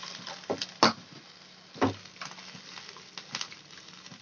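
Vegetables and sauce sizzling in a hot nonstick wok as water is poured in, the hiss dying down as the water cools the pan. A silicone spatula stirs through the mix, knocking against the pan a few times.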